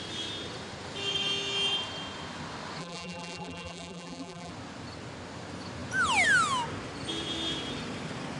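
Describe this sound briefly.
Night street traffic ambience: a steady hum of passing cars.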